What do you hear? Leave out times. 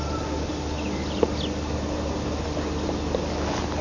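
Birds chirping in open countryside: scattered short, quick chirps over a steady hiss.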